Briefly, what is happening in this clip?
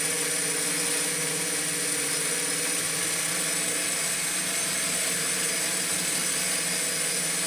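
Electric motors and propellers of an X8 multirotor running in steady flight: a dense, even drone with several held tones and a high whine, picked up close by the camera carried on the craft.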